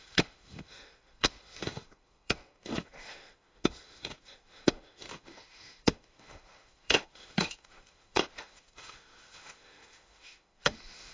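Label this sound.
digging tool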